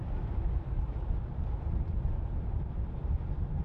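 Wind buffeting the microphone: a steady, loud low rumble that rises and falls slightly.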